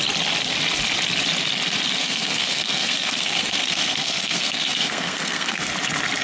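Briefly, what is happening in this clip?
Brook trout fillets frying in oil in a skillet: a steady sizzle.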